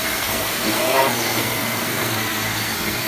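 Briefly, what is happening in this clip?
Bagless upright vacuum cleaner running steadily as it is pushed back and forth over an area rug, its hum shifting slightly with the strokes.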